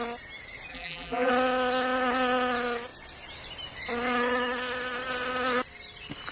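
A wasp's wings buzzing in flight, a steady even-pitched drone that comes and goes as it passes: a short burst at the start, two longer passes of about two seconds each, and a brief one near the end.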